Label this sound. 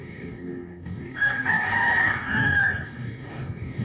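rooster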